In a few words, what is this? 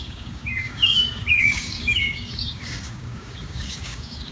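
bird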